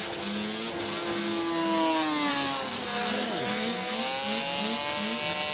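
Two-stroke engines of several small racing snowmobiles (250 cc class) running hard together, their pitches gliding down and back up through a corner, with one engine note dropping sharply about three and a half seconds in. A lower engine note pulses about three times a second in the second half.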